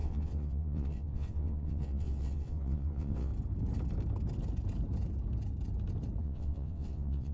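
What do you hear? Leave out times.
Vehicle driving on a gravel road, heard from inside the cabin: a steady low engine and road rumble with constant crackling and clicking of gravel under the tyres.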